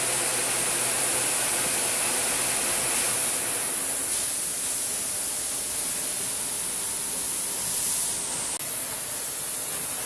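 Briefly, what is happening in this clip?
Doosan Puma 240C CNC lathe running under test: a steady mechanical hum and whine over an even machine noise.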